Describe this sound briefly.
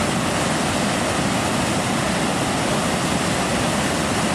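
River waterfall pouring over a rock ledge: a steady, unbroken rush of falling water.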